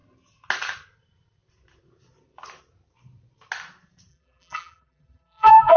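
A plastic bowl scraping and knocking on a tile floor as a parakeet pushes it, four brief scrapes a second or so apart, then a louder rattling clatter near the end as the bowl rocks and settles on the tiles.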